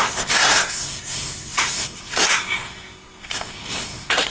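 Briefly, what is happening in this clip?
Chimney inspection camera and its cable rubbing and scraping against the inside of a heavily sooted wood-stove flue pipe as it is fed down, in irregular rasping bursts with occasional sharp clicks.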